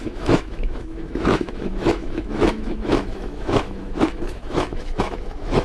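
Crushed ice being chewed close to the microphone, crunching in a steady rhythm of about two crunches a second.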